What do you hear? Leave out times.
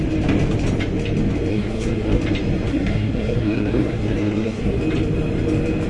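Diesel locomotive running along the line: a steady engine drone under rattling and clicking from the wheels and running gear.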